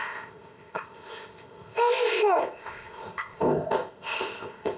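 A baby squealing with laughter: one high, rising-and-falling squeal about two seconds in, then a short babbling sound near four seconds.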